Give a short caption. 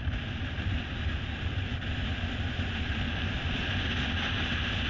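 Wind rushing over a GoPro on a moving mountain bike, with the rumble of the tyres on asphalt underneath.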